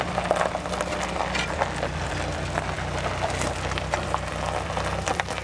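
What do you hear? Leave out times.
Engine of the vehicle towing an old car on a chain, running steadily at low speed, with gravel crackling under the rolling tyres.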